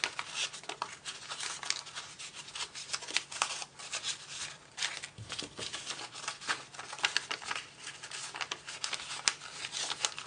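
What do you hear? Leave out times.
Thin coffee-filter paper crinkling and rustling in a long, irregular run of small crackles as it is pinched and gathered into petals by hand.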